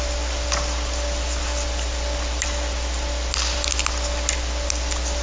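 A few sharp clicks and small clinks of objects being handled at a church altar, one about two seconds in and the loudest cluster about a second later, over a faint steady hum.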